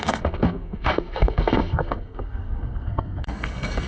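Car tyre crushing a balloon filled with Orbeez water beads: a loud crushing noise at the start, then a quick run of sharp pops and cracks for about two seconds as the beads and balloon give way.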